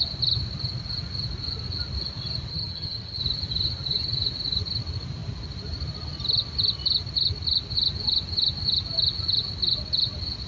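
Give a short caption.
Insect chirping.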